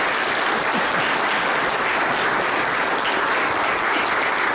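An audience applauding: many people clapping steadily.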